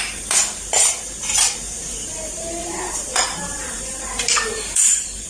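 A metal spoon clinking and scraping against a stainless steel mixer-grinder jar while grated coconut is spooned in: about seven sharp, irregular clinks.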